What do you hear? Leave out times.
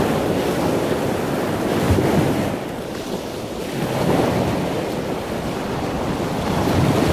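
Ocean surf washing onto a sandy beach.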